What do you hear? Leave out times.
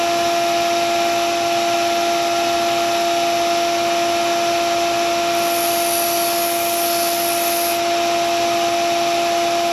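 Grizzly belt sander running with a steady motor hum, while a steel Wüsthof kitchen knife blade is drawn across the moving belt in repeated passes.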